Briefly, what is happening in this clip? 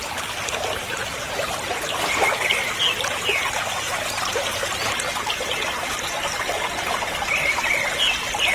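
Steady trickle and spray of water from a homemade mini water pump's thin plastic tube.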